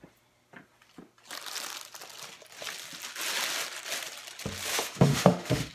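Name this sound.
plastic bag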